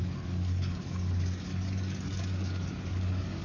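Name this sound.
combine harvester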